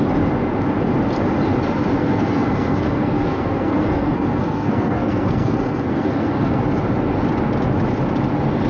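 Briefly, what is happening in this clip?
Steady road and tyre noise inside the cabin of a Tesla Model X driving at road speed, with no engine note. A few short knocks and clicks break in.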